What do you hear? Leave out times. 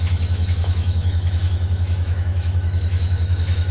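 Steady low rumble of an idling engine, pulsing rapidly and evenly, with a faint high steady whine above it.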